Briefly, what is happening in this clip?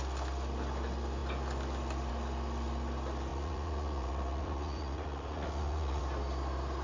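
Excavator's diesel engine running with a steady low rumble, with occasional sharp knocks and cracks of demolition debris.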